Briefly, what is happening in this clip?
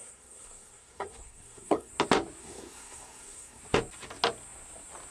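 A folding metal-framed camp table and a fabric gear bag being handled and set in place.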